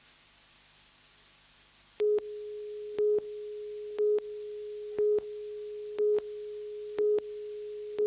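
Countdown leader tone on a broadcast news tape: a steady mid-pitched tone that starts suddenly about two seconds in, with a louder short beep once a second as the numbers count down. Before it, only faint tape hiss and hum.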